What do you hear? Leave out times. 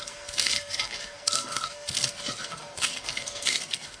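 Stone pestle crushing and grinding shallots and garlic on a flat stone grinding slab: irregular knocks and scrapes of stone on stone.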